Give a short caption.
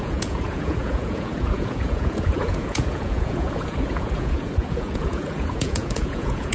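A creek rushing steadily, with scattered sharp snaps and pops from dry twigs crackling in a small campfire and being broken by hand.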